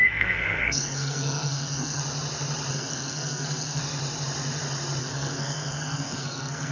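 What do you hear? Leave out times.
Butane soldering iron with its tip removed, used as a mini torch.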